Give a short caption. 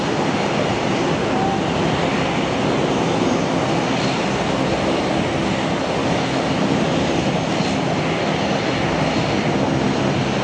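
McDonnell Douglas MD-82 jet airliner on final approach, its two rear-mounted Pratt & Whitney JT8D turbofans giving a steady jet noise with a low hum running through it.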